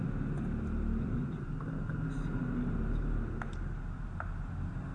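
Steady low background rumble and hum, with a few sharp clicks from a computer mouse as windows are dragged and resized.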